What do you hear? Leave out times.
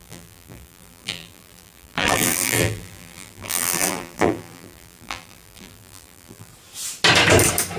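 Hand socket ratchet clicking in about five short bursts as lag screws are tightened through a steel TV wall-mount bracket into the wall studs.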